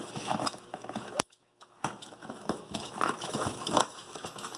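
Plastic packaging and cardboard being handled: crinkling plastic wrap and rustling cardboard flaps, with irregular sharp clicks and a brief pause about a third of the way in.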